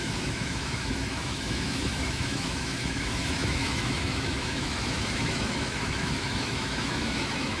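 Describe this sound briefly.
A heritage railway passenger carriage running along the track, heard from its open window: a steady rumble of wheels on rail with a rush of air.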